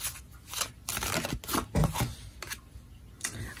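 An oracle card deck being shuffled by hand: soft, irregular clicks and rustles of the cards slipping against one another.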